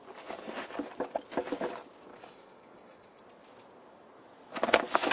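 Hands handling a nylon camouflage backpack and a black MOLLE pouch on its webbing: a run of rustles and small clicks, quieter in the middle, then a louder rasping burst of fabric noise near the end.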